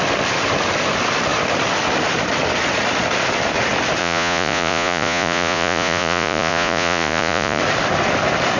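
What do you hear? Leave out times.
A huge roll of Chinese fragrant firecrackers going off, a loud, unbroken crackle of rapid bangs.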